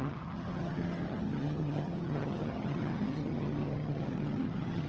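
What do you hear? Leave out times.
Several motocross bike engines racing on the track, their pitch repeatedly rising and falling as the riders rev, shift and back off, with more than one bike audible at once.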